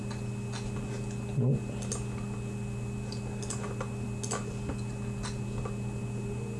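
Irregular typing and clicking on a computer keyboard, scattered single keystrokes over a steady electrical hum, with a brief sound from a person's voice about one and a half seconds in.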